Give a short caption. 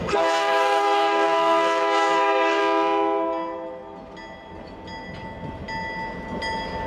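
Diesel locomotive hauling a passenger train, sounding its air horn in two long blasts of a several-note chord.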